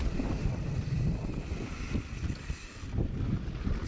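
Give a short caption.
Wind buffeting a GoPro's microphone during a fast mountain-bike descent on a dusty dirt trail. Tyres and the bike rattle over the rough ground underneath.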